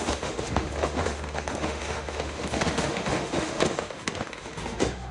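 Brown paper bag rustling and crinkling in the hands, a bag of seasoned flour used for coating chicken pieces, in a quick uneven run of crackles with a louder one about three and a half seconds in.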